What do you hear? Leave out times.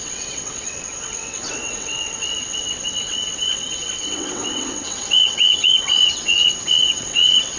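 Rufous-tailed jacamar singing.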